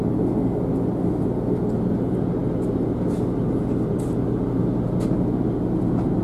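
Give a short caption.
Steady running drone heard inside a passenger train carriage as it runs into a station, with a constant low hum and a few light clicks and rattles scattered through it.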